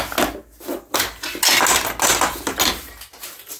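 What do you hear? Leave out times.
Objects being handled and set down on a wooden workbench.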